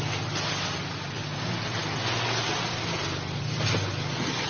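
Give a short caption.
A small boat's outboard motor running steadily while the boat is under way.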